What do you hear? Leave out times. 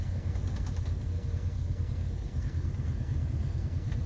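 Kawasaki KVF 750 Brute Force ATV's V-twin engine running steadily under way on a rough trail.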